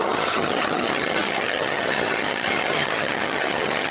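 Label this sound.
train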